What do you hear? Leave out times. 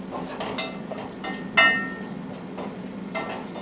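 Dishes and utensils being handled: scattered light knocks and clicks.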